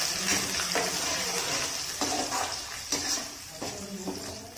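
Freshly added wet ground masala paste sizzling in hot oil in a steel kadhai while a steel ladle stirs it, scraping and knocking against the pan several times. The sizzle fades over the few seconds as the paste settles into the oil.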